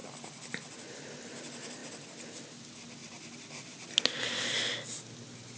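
Pencil scratching faintly on paper as it shades, with a louder stretch of strokes near the end.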